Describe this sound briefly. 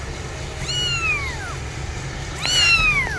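Young kittens meowing.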